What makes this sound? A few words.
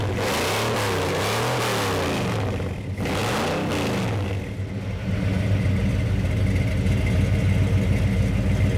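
truck engine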